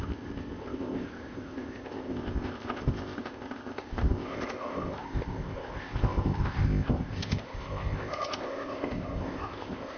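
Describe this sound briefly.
Electric mountain bike riding a dirt singletrack: a steady whine from its mid-drive motor over a low rumble of wind on the microphone, with the rattle of the bike and a few sharp clicks or knocks from the trail.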